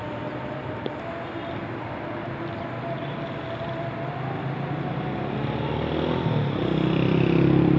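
Steady rush of a river flowing over rapids, with a motor vehicle engine that grows louder and nearer in the last couple of seconds.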